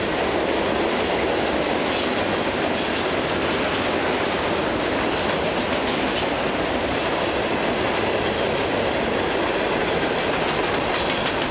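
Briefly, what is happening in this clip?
CSX freight train running through at speed.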